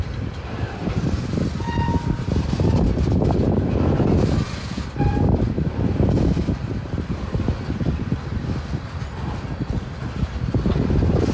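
Freight train of loaded tank cars rolling past close by: a steady, loud rumble and clatter of steel wheels on the rails that rises and falls as the cars go by.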